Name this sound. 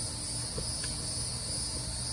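torch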